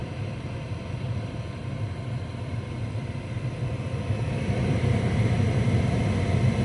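Newly installed Lennox gas furnace running on a heat test: a steady machine rumble and whir from the open cabinet with a faint steady hum, growing louder about four seconds in.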